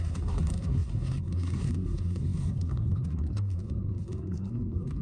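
Car engine and road noise heard inside the cabin while driving: a steady low rumble.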